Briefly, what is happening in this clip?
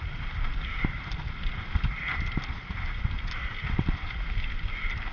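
Mountain bike riding fast down a dirt trail: low wind buffeting on the microphone and tyre rumble, with frequent clicks and knocks as the bike rattles over bumps.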